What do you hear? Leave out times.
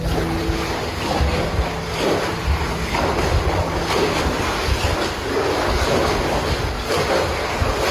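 Kayak paddle strokes in calm water.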